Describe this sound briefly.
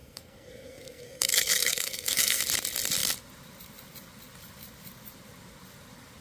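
Whole black peppercorns, chilli flakes and coarse salt poured from a wooden dish into a wooden bowl.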